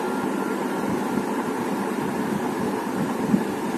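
Steady background room noise: an even hiss with a low hum and no distinct sound.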